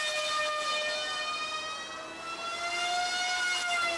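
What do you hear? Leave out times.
Electric RC plane's motor and propeller whining as it flies overhead.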